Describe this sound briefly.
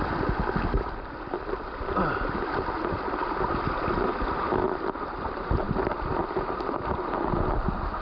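Shallow creek water rushing and gurgling over rocks close to the microphone, with frequent low bumps.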